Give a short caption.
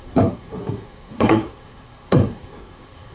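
Mallet blows knocking a PVC pipe into a mounting hole on a plastic kayak. A quick run of knocks comes first.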